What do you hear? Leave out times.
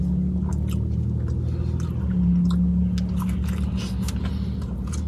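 Close-up chewing and biting of a crispy fried chicken sandwich, with many wet mouth smacks and clicks and some crunch, over a steady low hum.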